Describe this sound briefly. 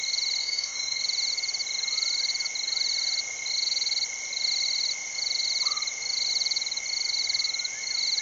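Night chorus of frogs and insects at a waterhole.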